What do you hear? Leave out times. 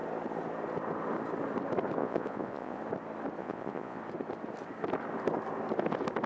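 Mitsubishi Regional Jet taxiing, its two Pratt & Whitney PW1200G turbofans heard from a distance as a steady rushing noise with an irregular crackle.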